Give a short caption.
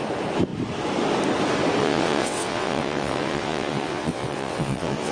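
Steady rushing of wind and surf on a rocky seashore, swelling and easing, with scattered sharp little crackles from a small twig fire.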